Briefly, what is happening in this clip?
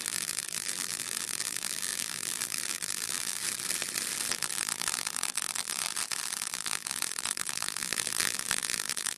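World Class Fireworks 'Reflection' ground fountain burning, giving off a steady hiss of spraying sparks.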